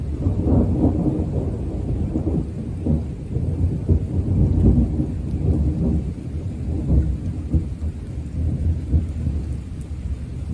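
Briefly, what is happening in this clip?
Long roll of thunder.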